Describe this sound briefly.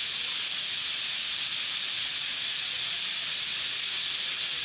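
Huge flock of parakeets and parrots calling all at once, their calls merging into a steady, high-pitched hiss-like din with no single call standing out.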